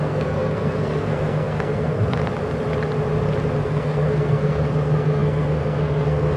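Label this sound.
engine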